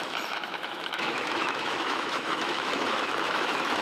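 Plastic wheels of kids' ride-on toy tractors and their towed trailers crunching over gravel, a steady dense crackle.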